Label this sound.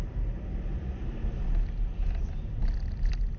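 car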